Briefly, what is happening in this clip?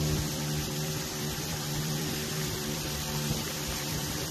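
Rushing shallow river water and wind on the microphone.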